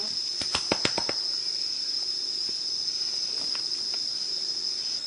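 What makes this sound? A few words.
insect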